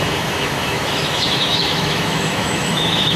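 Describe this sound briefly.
Small birds chirping and calling in short, scattered notes over steady outdoor background noise.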